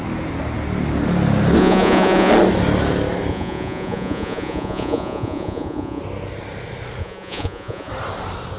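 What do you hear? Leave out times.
Small single-cylinder four-stroke motorcycle engine (Yamaha Vega R 110) idling.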